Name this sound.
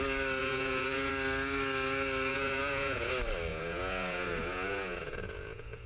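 ATV engine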